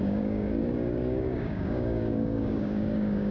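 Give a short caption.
Dirt bike engine running under way, its pitch rising and falling with throttle and gear changes.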